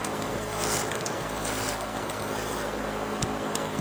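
A strand of medium chair cane pulled through the seat holes during hand caning: a few short swishes in the first two seconds and a couple of light ticks later on, over a steady low hum.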